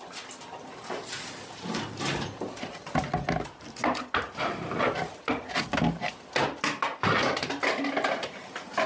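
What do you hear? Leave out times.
A run of knocks, thumps and scrapes on a wooden shelf as a goat nosings up against the microphone.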